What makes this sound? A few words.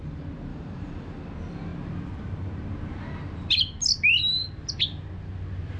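thrush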